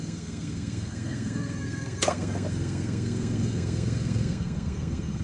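An engine running steadily with a low hum, with one sharp click a little over one and a half seconds in.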